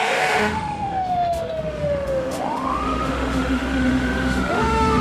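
Fire truck siren wailing as the truck drives past: the pitch falls slowly for about two and a half seconds, then climbs and drifts down again, with a second siren tone sweeping up near the end. A short blare opens the sound, and engine rumble runs underneath.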